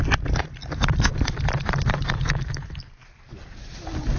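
Rapid, close thumps and rustling of a tracking dog running through brush and dry leaves, easing off about three seconds in, then a few scattered knocks.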